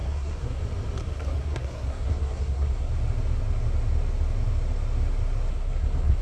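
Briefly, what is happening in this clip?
Jeep Wrangler's engine idling, heard as a steady low rumble inside the cabin.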